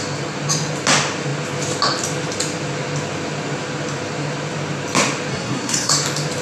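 Irregular sharp clicks and light taps from hands stuffing a hollowed zucchini with a rice filling over a steel bowl, with a few in quick succession near the end. A faint steady hum lies underneath.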